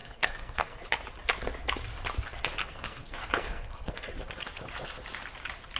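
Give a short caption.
A dog's claws clicking and tapping irregularly on a hardwood floor as it moves about.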